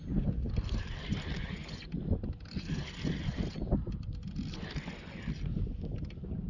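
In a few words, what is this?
fishing reel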